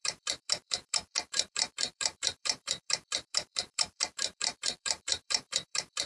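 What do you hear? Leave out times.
Steady, even clock ticking, the clicks evenly spaced and unchanging throughout.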